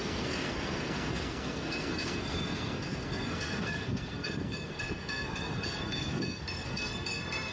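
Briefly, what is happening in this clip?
Grain hopper wagons of a freight train rolling past at speed, their wheels clattering steadily over the rail joints.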